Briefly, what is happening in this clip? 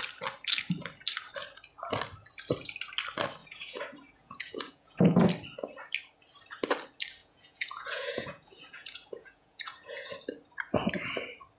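Close-up eating sounds: many short wet clicks and smacks of a hand scooping egg-potato curry and working it into rice, with chewing.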